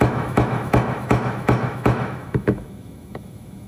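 Seven sharp metal knocks, about three a second, then two lighter ones and a faint tap: a ball-joint stud with a socket over it being struck down on a steel workbench to press a tapered roller bearing onto the stud.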